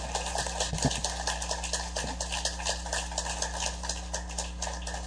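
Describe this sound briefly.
Audience applauding.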